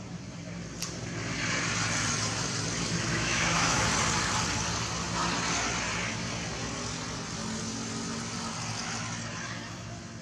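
Engine noise of something passing: a low steady hum under a rushing noise that swells to a peak about three and a half seconds in, then slowly fades away.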